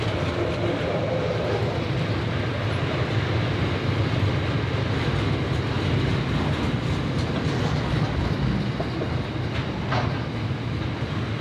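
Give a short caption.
Container wagons of a long freight train rolling past: a steady, loud rumble of wheels on the rails.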